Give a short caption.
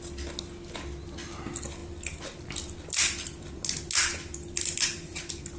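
Crunching of crisp fried phuchka (pani puri) shells.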